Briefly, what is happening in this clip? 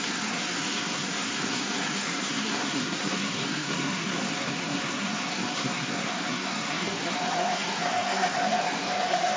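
Heavy coal train rolling past behind a Siemens Taurus (SŽ class 541) electric locomotive, the wagons' wheels making a steady rumble.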